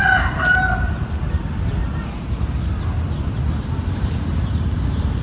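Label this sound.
rooster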